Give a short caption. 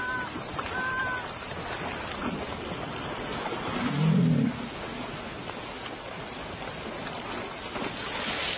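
Night sounds of hippos and young lions.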